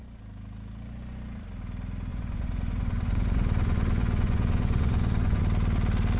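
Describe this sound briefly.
Motorcycle riding on the road.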